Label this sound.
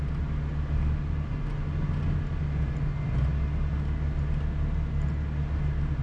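vehicle engine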